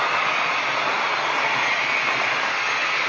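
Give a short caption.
Model trains running on the layout's track.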